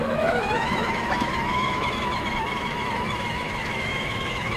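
Electric motor of a battery-powered ride-on toy Lamborghini Aventador whining as the car backs up across dirt under remote control: the pitch rises over about the first second as it speeds up, then holds steady.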